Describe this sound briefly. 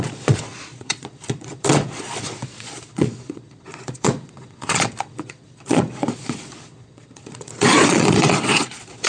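Cardboard shipping case being cut open with a box cutter and its flaps pulled apart: irregular scrapes, clicks and knocks.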